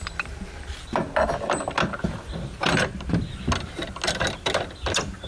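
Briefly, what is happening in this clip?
Irregular sharp clicks and knocks from handling a sliding compound miter saw with its motor off.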